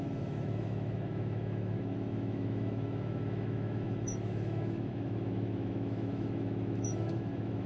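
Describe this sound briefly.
Caterpillar motor grader's diesel engine running steadily as the grader travels and grades, heard from inside the cab.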